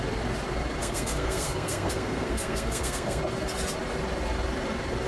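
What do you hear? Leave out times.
Felt-tip marker scratching across paper.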